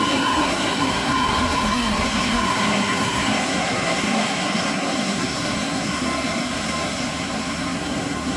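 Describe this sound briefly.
A diesel railcar passes close by.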